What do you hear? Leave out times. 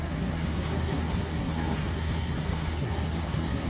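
Van's RV-6A light aircraft's single piston engine and propeller running steadily in flight, heard from inside the cockpit as an even low hum that does not change.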